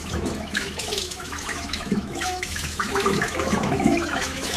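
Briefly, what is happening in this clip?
Tap water running steadily, splashing irregularly as a head is rinsed under it.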